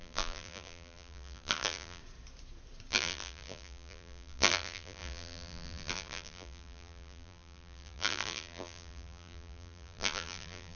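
A Ramses tarot deck being shuffled by hand: about seven short papery riffles of the cards, one every second and a half or so.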